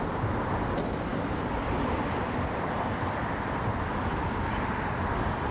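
Steady street traffic noise, with passing cars making an even rush, and a single faint click about a second in.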